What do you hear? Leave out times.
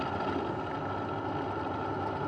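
Motorcycle engine running at riding speed with wind rushing past the camera's microphone.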